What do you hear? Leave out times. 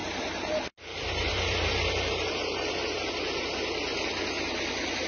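Floodwater rushing down a street, a steady wash of noise.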